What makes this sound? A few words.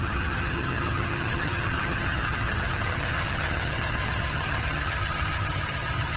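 diesel engine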